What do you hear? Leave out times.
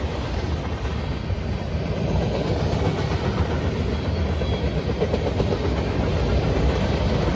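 Norfolk Southern freight train's covered hoppers and gondolas rolling past: a steady rumble of steel wheels on rail with clickety-clack over the rail joints.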